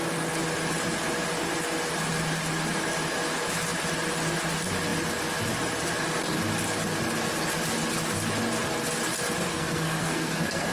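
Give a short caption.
Steady mechanical hum with room noise, broken by a few short sharp clicks from scissors snipping through plastic packaging.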